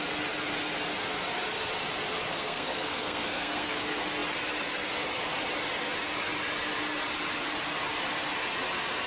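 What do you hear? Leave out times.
Automatic zinc spray machine running a spray cycle, metallizing capacitor ends: a loud, steady hiss.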